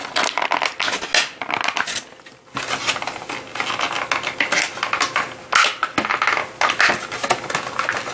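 Stiff clear plastic blister packaging of an action figure crinkling and crackling with sharp clicks as it is handled and pried open. It breaks off briefly about two seconds in, then goes on.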